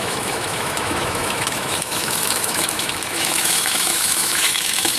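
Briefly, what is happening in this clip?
Food sizzling and frying in a pan, a steady crackling hiss with a few light clicks.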